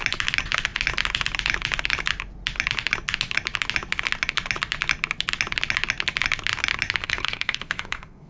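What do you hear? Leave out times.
Fast typing on a Mode SixtyFive mechanical keyboard with lubed Zaku switches (Krytox 205g0), a POM half-plate and PBT keycaps: a dense run of keystroke clacks with a few short breaks.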